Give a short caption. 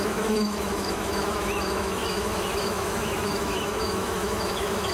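Steady insect-like buzzing, with a quick, even ticking high above it.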